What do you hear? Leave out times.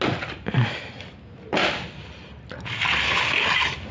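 Handling on a plastic tray on a tile floor: a few sharp knocks.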